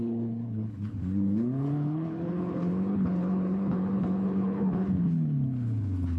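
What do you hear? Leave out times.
Pickup truck's swapped-in 2RZ four-cylinder engine revving hard under load.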